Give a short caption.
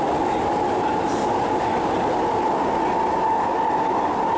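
Steady running noise of an MRT train heard inside the car: an even rumble and rush from wheels on rail.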